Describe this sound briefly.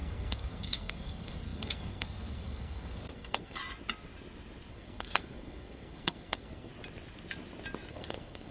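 Open wood fire crackling under saury grilling on a wire mesh.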